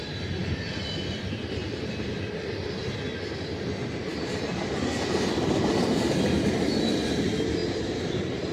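Loaded covered hopper grain cars rolling past: a steady rumble of steel wheels on rail with a faint high wheel squeal, growing a little louder partway through as the last cars of the train go by.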